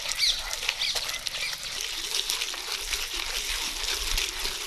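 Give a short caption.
Cylindrical stone grinding a wet spice paste in a traditional stone mortar (attukal), stone scraping on stone through the mash with a continuous crackling and crunching.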